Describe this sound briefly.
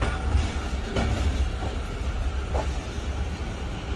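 A moving passenger train heard from on board.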